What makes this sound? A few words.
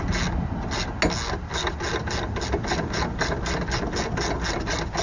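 ratchet wrench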